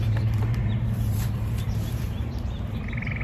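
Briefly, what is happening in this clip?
Outdoor ambience.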